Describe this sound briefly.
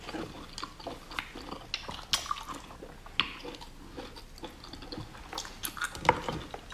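Close-up eating sounds of large sea snails in spicy sauce: chewing, wet sucking and squelching, and small clicks of the shells being handled.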